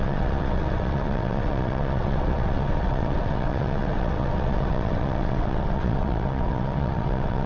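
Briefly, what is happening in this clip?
Faluwa boat's engine running steadily.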